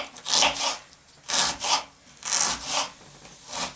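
Kitchen knife slicing an onion into thin half-rings on a wooden cutting board: about six short, separate slicing strokes with pauses between them, each ending against the board.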